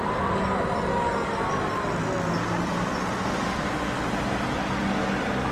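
Steady outdoor noise of road traffic and a funfair, with faint wavering tones over it.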